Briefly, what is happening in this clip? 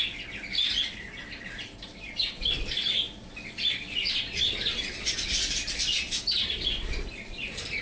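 A flock of cockatiels chirping and squawking in dense, overlapping calls as they squabble over a leaf of spinach.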